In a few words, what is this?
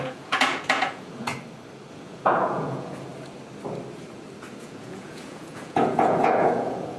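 pouring liquid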